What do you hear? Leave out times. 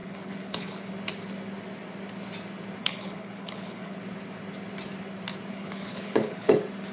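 Wire whisk beating cake batter in a mixing bowl.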